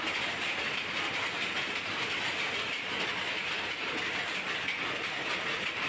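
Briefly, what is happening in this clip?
Jacquard power looms running: a loud, steady, rapid mechanical clatter that never lets up.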